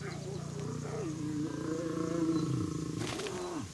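Lionesses making low, wavering rumbling calls as they lick and groom one another, the soft sound of contented lions at rest. It fades out near the end.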